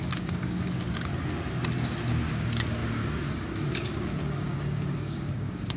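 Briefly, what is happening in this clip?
Two cats crunching dry kibble, with scattered sharp crunches and clicks over a steady low rumble.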